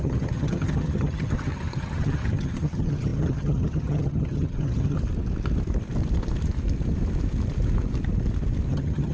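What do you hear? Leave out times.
Wind buffeting the microphone in a steady low rush, mixed with the rumble and scattered rattling clicks of an Orbea Laufey hardtail mountain bike rolling over a dry, rocky dirt trail.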